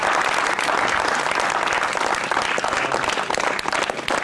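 A small group of people applauding, a dense patter of hand claps that thins out near the end.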